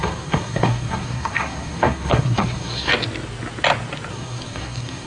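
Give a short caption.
Scattered light metallic clicks and taps of a ratchet wrench and socket tightening the fork-top suspension preload adjusters on a Yamaha R3, irregular and in short clusters over a faint low hum.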